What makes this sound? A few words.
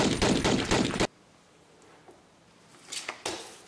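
machine gun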